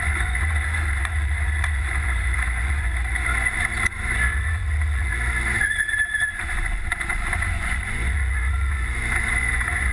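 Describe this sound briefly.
Off-road buggy's engine heard from on board while driving a dirt track, running steadily with its pitch rising and falling as the throttle is opened and eased.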